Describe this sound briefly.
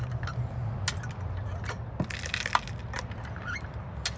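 Hi-Lift farm jack being pumped: repeated sharp metal clacks from its ratcheting climbing pins and handle as a welded scrap-steel wedge is forced down into a red oak round. Now and then a short noisy burst of the oak cracking and splitting.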